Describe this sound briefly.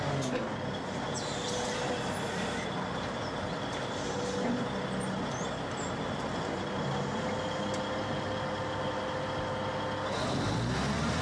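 Diesel engine of a large wheeled log loader working its grapple to load logs.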